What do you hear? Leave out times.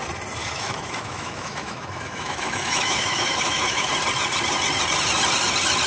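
The brushed electric motor and gearbox of a WPL C24 1/16-scale RC crawler whine as it drives, the throttle coming on and off in bursts.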